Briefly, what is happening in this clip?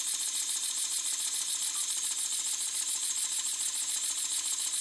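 PM Research #3 horizontal model steam engine running on compressed air: a steady, rapid string of hissing exhaust puffs as the air is let out of the cylinder.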